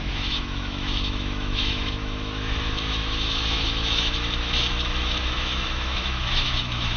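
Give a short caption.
BMW R 1200 GS Adventure's boxer-twin engine running under way.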